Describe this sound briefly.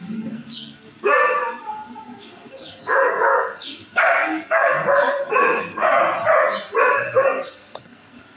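Dogs in shelter kennels barking in runs of short barks.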